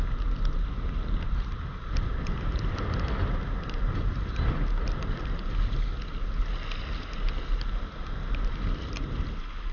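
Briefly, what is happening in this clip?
Wind rumbling over the microphone of an action camera riding at the sea surface, with water sloshing and splashing around the board and scattered small ticks of drops.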